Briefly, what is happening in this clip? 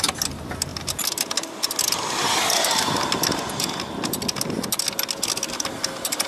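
Hand spanner work on the 16 mm gearbox-mounting bolts: scattered sharp metallic clicks and knocks.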